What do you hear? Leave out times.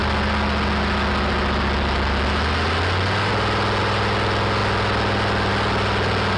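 Loud, steady running of a turbocharged 8-cylinder diesel engine on a test stand.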